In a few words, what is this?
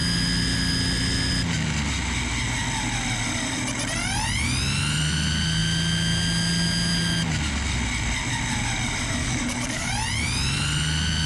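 string trimmer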